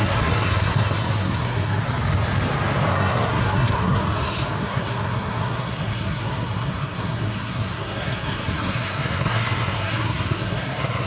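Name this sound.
background noise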